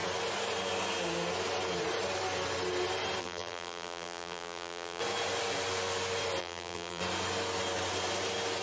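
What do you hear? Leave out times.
Upright vacuum cleaner running steadily with a constant motor hum and whine, pushed back and forth over a woven runner rug, its level swelling and easing slightly with the strokes.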